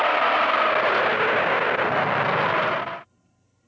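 A man's loud, raspy yell imitating an animal call, held for about three seconds and cutting off suddenly.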